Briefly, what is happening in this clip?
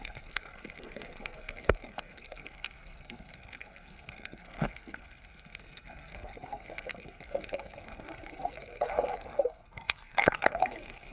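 Water heard through an underwater camera.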